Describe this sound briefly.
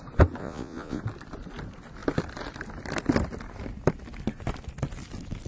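Long acrylic nails scratching and rubbing over a microphone's cover, close to the mic.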